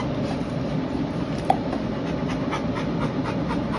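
A tired Rottweiler panting in quick breaths, about four a second; the panting fades for a couple of seconds and picks up again near the end. A single brief clink about halfway.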